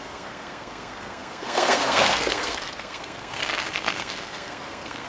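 Steady rushing hiss of outdoor ambience, with two louder noisy rushes about one and a half seconds in and again about three and a half seconds in, the first the loudest.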